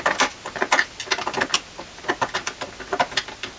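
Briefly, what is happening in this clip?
Irregular small metallic clicks and scrapes of a tool being worked around the outer edge of a Master Lock 1590D padlock body, peeling the rim back to get the back plate off.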